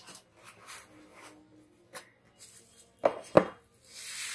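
Handling of the thermal printer as it is taken out for unboxing: light clicks and ticks, two sharp knocks a little over three seconds in, then a short rustle near the end.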